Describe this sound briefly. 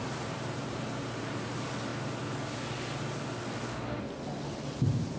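Water pouring and splashing onto a soapy wool rug as it is rinsed, a steady rushing hiss over a low machine hum.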